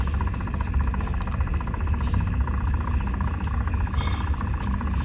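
Steady low hum of the small electric motor of a tumbler spinner turning a resin-coated cup, with a few faint clicks.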